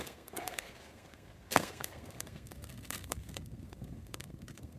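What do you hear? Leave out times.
Small campfire of sticks and twigs crackling, with a couple of sharp pops.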